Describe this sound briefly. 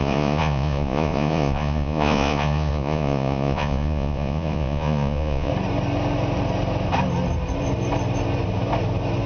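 NASCAR Whelen Euro Series stock car's V8 engine heard from inside the cockpit, running hard at race pace. Its pitch repeatedly climbs and drops with gear changes and corners.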